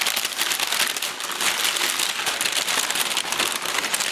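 Brown kraft packing paper being pulled and crumpled by hand, a dense continuous crackling and rustling.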